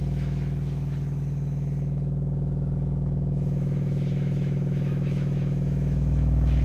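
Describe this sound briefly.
EDGE Street car subwoofer in a carpeted hardboard cat-house box, driven hard with a 20 Hz test tone: a steady deep drone with a stack of even overtones.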